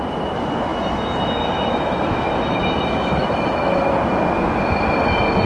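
A train passing below, a steady wash of noise that swells slightly, with several thin, high wheel squeals that start and stop.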